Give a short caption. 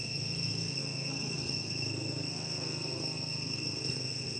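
Steady insect chorus: a continuous, even high-pitched drone, with a low hum underneath and a couple of brief rising chirps.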